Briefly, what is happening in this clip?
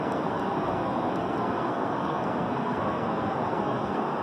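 Steady rush of river current flowing around wading legs and over riffles, an even hiss that keeps the same level throughout.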